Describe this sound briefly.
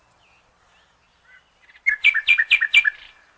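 A bird calling in quick series of sharp, repeated chirps.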